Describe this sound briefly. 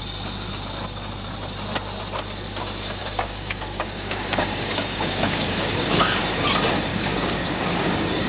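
Steam locomotive (GNSR class F 4-4-0 No. 49 Gordon Highlander) working a train.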